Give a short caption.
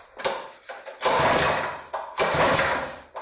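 Brand-new Honda GX-style clone single-cylinder engine being pull-started on its recoil starter for the first time.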